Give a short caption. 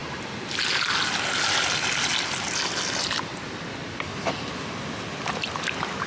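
Water splashing and sloshing as a hand washes cut moringa drumstick pods in a metal bowl, with many small knocks of the pieces against the bowl and a steady stretch of trickling water.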